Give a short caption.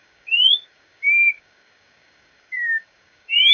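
Orange-backed troupial (João-pinto) singing.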